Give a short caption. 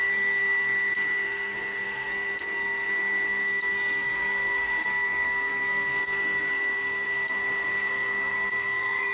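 Webasto Thermo Top C heater in a cold start: the combustion-air blower runs with a steady whine, some tones slowly rising in pitch.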